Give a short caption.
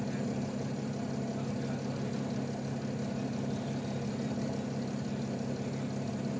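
2012 Nova Bus LFS articulated city bus's diesel engine heard from inside the cabin, idling steadily.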